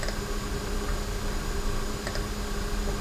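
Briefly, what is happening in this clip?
Steady low electrical hum and background noise.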